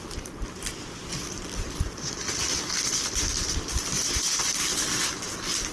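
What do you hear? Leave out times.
Bubble wrap and clear plastic packaging crinkling as it is handled and pulled open, in irregular bouts with short lulls.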